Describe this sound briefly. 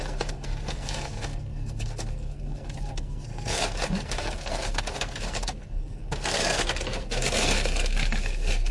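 Brown paper takeout bag rustling and crinkling as it is handled and opened, in bouts with short pauses, over a low steady hum.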